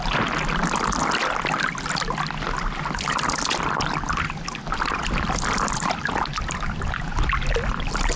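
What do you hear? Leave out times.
Stand-up paddleboard paddle strokes in lake water.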